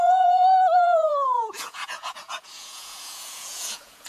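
A long, high-pitched vocal 'oooh' from a man eating durian, held for about two seconds; its pitch rises slightly, then slides down as it ends. It is followed by a few quick mouth clicks and smacks from eating.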